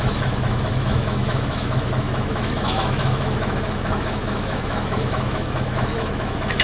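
An engine idling steadily, a low even hum, with a couple of faint clicks about two and a half seconds in and near the end.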